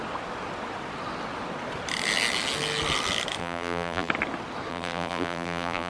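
Fly reel's drag buzzing for about a second and a half as the hooked trout takes line near the net, over the steady rush of the river.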